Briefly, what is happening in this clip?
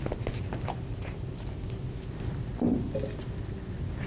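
Spice jars and shaker lids being handled: a few light clicks and taps.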